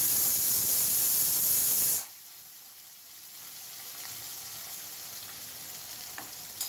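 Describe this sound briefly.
Bitter gourd slices frying in oil in an iron kadai.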